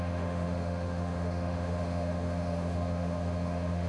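Kubota DC-93 combine harvester's diesel engine running steadily at a constant speed, a loud, even low hum.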